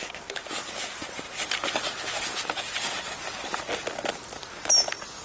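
Footsteps of a person walking on a path, an irregular patter of light steps and rustles. About four and a half seconds in there is a brief high-pitched chirp, the loudest sound here.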